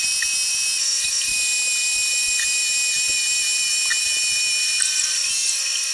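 Homemade metal lathe running, turning a steel shaft: a steady high-pitched whine with a few faint ticks.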